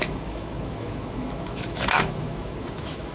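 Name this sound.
magnetic balls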